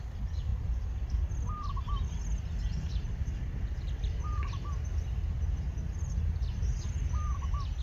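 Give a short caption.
Birds calling.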